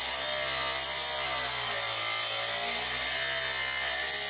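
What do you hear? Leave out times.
Porter-Cable cut-off saw cutting through metal tubing, a steady motor whine under a harsh grinding hiss, its pitch sagging and recovering several times as the blade bites.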